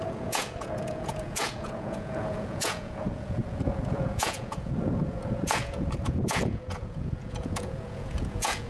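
Sharp single cracks of a nail gun driving fasteners into lumber, about seven shots at irregular intervals of one to two seconds. A faint steady tone underneath slowly drops in pitch.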